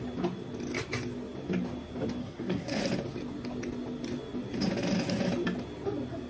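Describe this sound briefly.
Sewing machine stitching fabric pieces onto a paper backing, running in short stop-start runs as the work is fed under the needle.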